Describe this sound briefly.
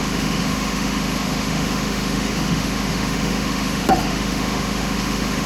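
A handheld electric power tool working a log.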